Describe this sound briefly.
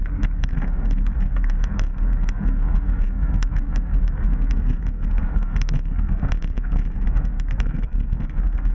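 Mountain bike riding a rough dirt trail, heard through a bike-mounted camera: a heavy, steady low rumble of wind and trail vibration with constant small clicks and rattles from the rough ground.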